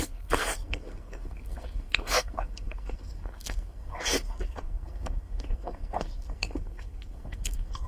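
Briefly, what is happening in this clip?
Close-miked biting and chewing of a chocolate crepe towel roll cake: irregular wet mouth clicks, smacks and chewing sounds, over a steady low hum.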